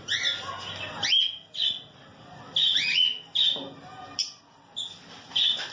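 Pet lovebirds calling: a rapid, irregular series of short, high-pitched chirps and squawks, many of them rising quickly in pitch, about a dozen over the few seconds.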